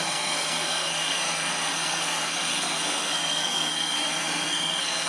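GEA Westfalia DA 100-06-117 nozzle separator (disc-stack centrifuge) running at speed: a steady rushing whir with several constant high-pitched whining tones over it.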